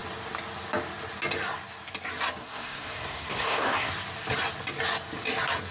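Metal spatula stirring and scraping through thick potato-and-pea curry in a kadhai to mix in the salt, with irregular scrapes and knocks starting about half a second in, over a steady sizzle of the cooking gravy.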